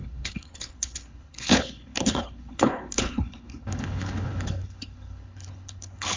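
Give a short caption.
Steel bolts and small metal parts clinking and clicking as they are handled and set down on a workbench, a string of sharp, irregular knocks.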